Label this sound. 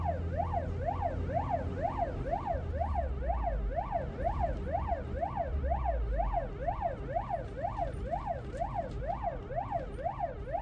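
siren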